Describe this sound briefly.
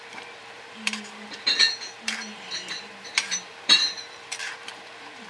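Metal ladle stirring soup in a stainless steel pot, clinking and knocking against the pot's sides at irregular moments, over a steady low hum.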